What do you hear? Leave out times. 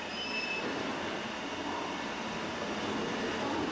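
A London Underground 1972 Stock deep-tube train braking to a stop at a station platform.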